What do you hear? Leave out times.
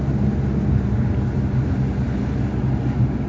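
Car driving, its engine and tyre noise heard from inside the cabin as a steady low hum.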